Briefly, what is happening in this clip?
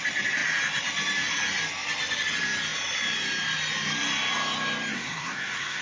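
Electric rotary car polisher running with its pad pressed on a car door, buffing Teflon polish into the paint: a steady high motor whine that wavers in pitch as the load on the pad changes.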